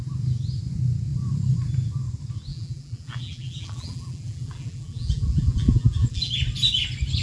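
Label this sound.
bird chick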